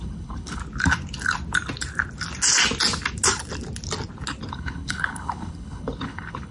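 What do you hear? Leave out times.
A person chewing and biting mouthfuls of chicken adobo in coconut-milk sauce, eaten by hand: close-up mouth sounds made of many short smacking clicks.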